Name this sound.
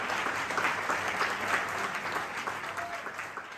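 applause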